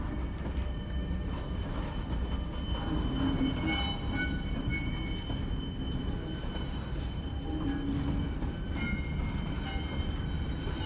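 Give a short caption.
Freight train of covered intermodal wagons, hauled by an electric locomotive, rolling past with a low rumble and several steady high-pitched wheel squeals.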